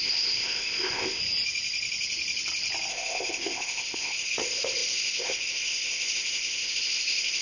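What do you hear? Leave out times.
Steady high chirring of a night insect chorus, with a few short sharp knocks and clinks from cans and tableware being handled.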